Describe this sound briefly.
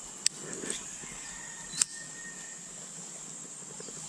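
Steady high-pitched drone of insects.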